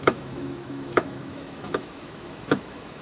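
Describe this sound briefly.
A handmade knife chopping vegetables on a wooden chopping board.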